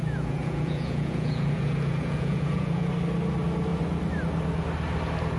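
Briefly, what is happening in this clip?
Steady low mechanical hum, like an engine or motor running, with a few faint short falling whistles.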